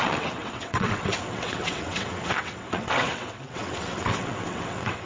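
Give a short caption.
Basketball bouncing on concrete, dribbled in an irregular run of sharp thuds.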